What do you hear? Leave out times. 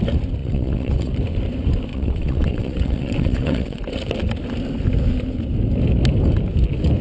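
Mountain bike rolling fast down a dirt singletrack, heard from a handlebar-mounted camera: a steady rumble of tyres on dirt with frequent knocks and rattles from the bike over bumps.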